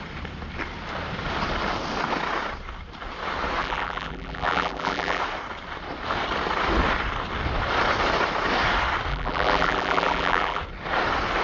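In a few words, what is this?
skis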